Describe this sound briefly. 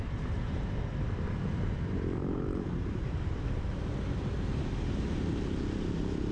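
Small single-cylinder motorcycle engine running under way, heard from the rider's seat with wind rumbling on the microphone.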